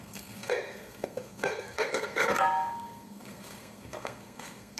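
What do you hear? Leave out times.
A metal knife and spatula scraping and clicking against a cast iron skillet as a meatloaf is cut and a slice is lifted out.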